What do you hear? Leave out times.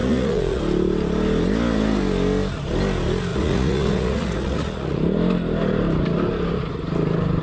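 Motorcycle engine running loud under load on an off-road trail.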